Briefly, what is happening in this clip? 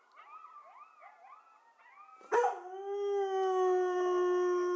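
English springer spaniel howling: three long howls, each starting sharply, the first sliding slowly down in pitch.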